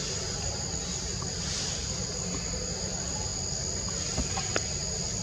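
Steady high-pitched insect drone of crickets or cicadas, two unbroken tones over a low rumble, with a sharp click about four and a half seconds in.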